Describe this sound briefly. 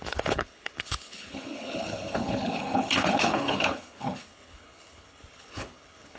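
A sparkly crinkle-ball cat toy clicking on the tile floor.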